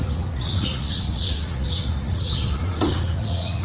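Small birds chirping over and over, short high chirps roughly every half second, over a faint steady low hum.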